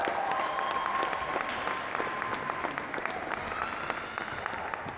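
Audience applauding, with a few voices cheering near the start. The clapping fades toward the end.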